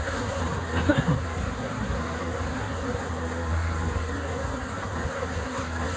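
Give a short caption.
Steady buzzing drone of a large honey bee colony disturbed during its removal from a tree trunk, the bees swarming as they move into a hive box.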